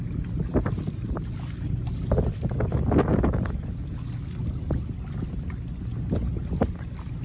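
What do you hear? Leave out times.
Narrowboat engine running with a steady low rumble while wind gusts buffet the microphone.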